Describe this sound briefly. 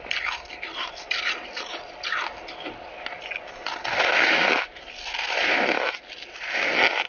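Close-miked chewing of freezer frost: quick small crunches as she bites into a packed lump.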